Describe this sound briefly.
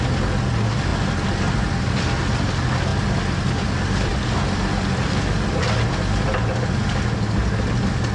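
Jeep Wrangler TJ engine running at low speed while crawling a rocky trail, tyres grinding over stones, with scattered knocks and rattles from the open-top body. The engine revs up briefly a couple of times in the later part.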